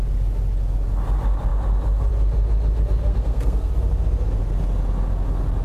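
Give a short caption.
Semi truck's diesel engine running steadily as the rig pulls away and gets under way onto the highway, heard from inside the cab as a steady low drone.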